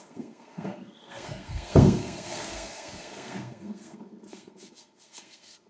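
Feet in cotton socks shuffling and sliding on a floor close to the microphone, with a thump about one and a half seconds in, then a few small rubs and taps.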